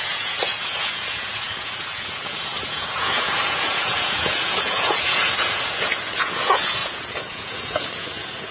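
Curry sizzling and steaming in a metal kadai over a wood fire, a steady hiss, with a metal spatula stirring and scraping against the pan, giving scattered light clicks.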